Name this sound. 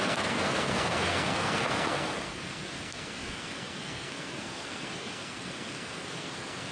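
stream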